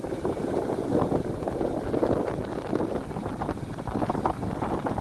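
Wind buffeting the microphone on a moving motorcycle, an uneven rushing noise over the sound of the motorcycle running along the road.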